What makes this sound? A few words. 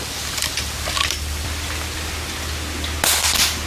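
air rifle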